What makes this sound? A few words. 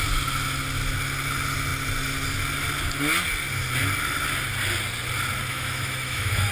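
snowmobile engine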